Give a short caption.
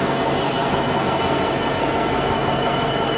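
Class 66 diesel locomotive's two-stroke V12 engine running at standstill with a steady whine.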